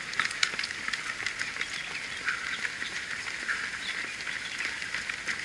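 Footsteps of many runners on an asphalt road: quick, irregular slaps of running shoes over a steady high hiss, the sharpest clicks near the start.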